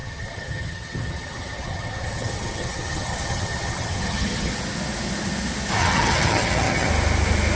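Steady hissing noise that slowly grows louder; about six seconds in, a louder low hum joins it.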